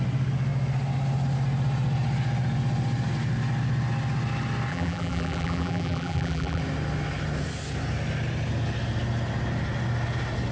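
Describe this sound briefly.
MARC MP36PH-3C diesel locomotive engine running with a steady low hum.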